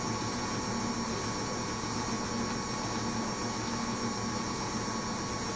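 Soba front-loading washing machine in the final spin of its wool programme, held at a steady 500 rpm: an even motor hum that does not rise or fall.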